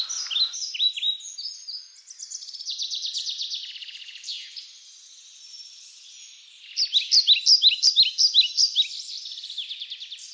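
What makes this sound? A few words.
bird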